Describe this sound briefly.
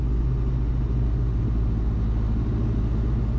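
Toyota Land Cruiser BJ73's 13B-T four-cylinder turbodiesel running at a steady engine speed while the truck is driven, a deep, even drone.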